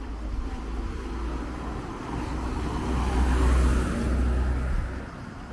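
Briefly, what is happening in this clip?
A car driving past.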